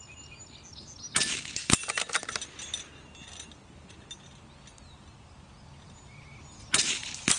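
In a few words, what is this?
rifle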